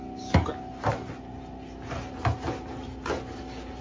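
A flat mop and its metal handle knocking against the floor and the bottom of a fridge, about five sharp knocks spread unevenly, the first two loudest, over a steady electrical hum.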